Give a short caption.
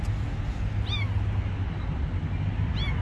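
A frightened kitten crying.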